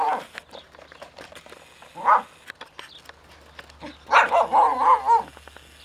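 Australian Shepherd barking and growling in short angry bursts while wrestling a ball toy, with a longer run of barks about four seconds in.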